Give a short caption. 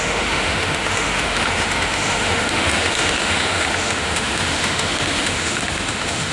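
HO-scale model freight train of covered hopper cars rolling past close by: a steady rolling rumble of small wheels on the track with scattered sharp clicks.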